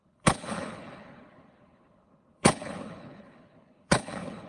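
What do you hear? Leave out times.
Four gunshots.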